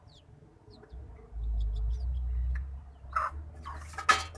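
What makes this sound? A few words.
chicken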